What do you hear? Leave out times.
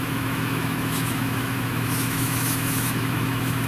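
Steady low hum made of several steady low tones, with faint brief rustles a few times as cotton yarn is drawn through the crocheted cloth with a darning needle.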